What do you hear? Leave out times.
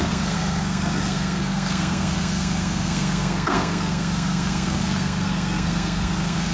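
Forklift engine idling with a steady low hum, with a few short sharp knocks now and then.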